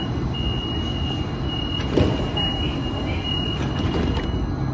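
NJ Transit Hudson-Bergen Light Rail car's doors closing: a high warning tone sounds on and off for about four and a half seconds, with a knock about two seconds in, over the low steady hum of the standing train.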